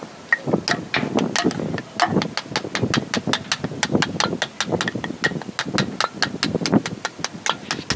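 A curved sickle-like blade chopping and shaving an upright bamboo stick in quick strokes, a sharp knock or click at each stroke, about three or four a second, starting about half a second in.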